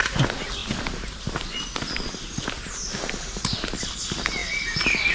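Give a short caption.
Footsteps walking on a paved path, a run of short knocks over a low rumble from the moving microphone.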